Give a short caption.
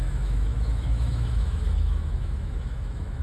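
Low, steady rumble of a car heard from inside the cabin.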